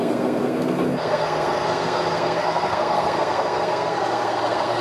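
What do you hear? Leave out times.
Radio-controlled model truck running.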